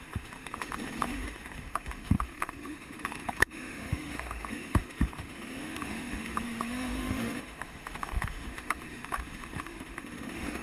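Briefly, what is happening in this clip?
An off-road vehicle's engine running and revving up and down, with scattered knocks and rattles.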